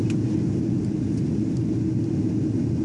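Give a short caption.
Steady cabin noise of a jet airliner in flight, engine and airflow noise heard from inside the passenger cabin as an even, low rumble.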